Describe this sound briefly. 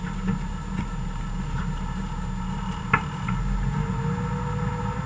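MB trac 1000 tractor's six-cylinder diesel engine running steadily under load, heard from inside the cab.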